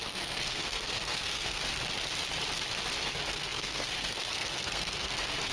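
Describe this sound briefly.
Heavy rain drumming on a car's roof and windshield, heard from inside the cabin as a steady hiss.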